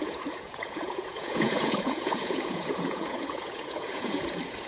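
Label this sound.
wading water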